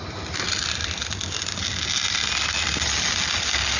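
Sizzling on a hot flat-top griddle, a fine crackle that starts about half a second in and slowly grows louder.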